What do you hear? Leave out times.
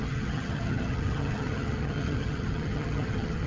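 A boat's diesel engine running steadily, a low rumble with a constant hum.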